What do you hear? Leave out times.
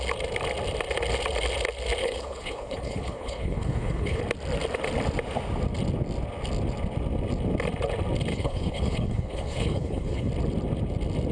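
Steady rumble of a bicycle being ridden along a city street, heard from a camera mounted on the bike: tyre and road noise with wind on the microphone, and a couple of brief knocks from bumps.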